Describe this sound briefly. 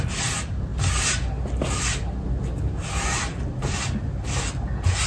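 Cloth rag rubbing wipe-on polyurethane into a wooden board.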